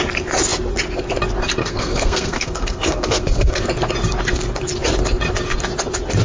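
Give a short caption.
Close-up eating sounds of a man chewing and smacking mouthfuls of chicken curry and rice, with wet, sticky sounds of fingers mixing rice into curry between bites: a run of irregular short smacks and clicks.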